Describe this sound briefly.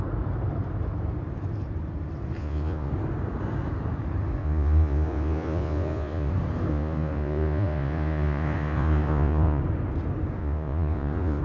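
Outdoor street noise: a steady low rumble of passing traffic.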